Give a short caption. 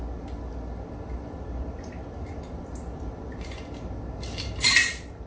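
A stirred martini trickles out of a metal cocktail shaker tin into a glass.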